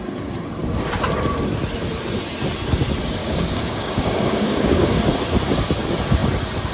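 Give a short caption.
Lisbon 28E tram running along its rails, heard from on board.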